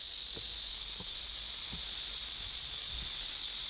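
A chorus of cicadas singing steadily in the trees, a high shrill hiss that swells a little in the middle. Faint footsteps fall about every two-thirds of a second.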